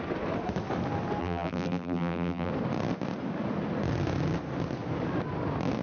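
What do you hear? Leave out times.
Aerial fireworks shells going off.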